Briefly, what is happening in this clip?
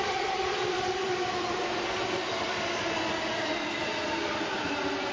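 JR East E233-1000 series electric train slowing as it pulls into the station, its motors whining in several tones that fall slowly in pitch as it brakes, over the steady rumble of the running train.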